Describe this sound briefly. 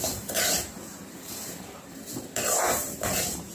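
Dry-roasted moong dal clinking against a stainless steel kadhai as a metal spoon stirs and scrapes it, in about five separate strokes. The crisp, clinking rattle is the sign that the dal is fully roasted.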